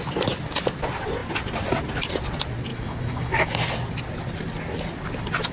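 A toddler eating passion fruit, sucking the pulp from the rind: faint, scattered wet mouth clicks and smacks.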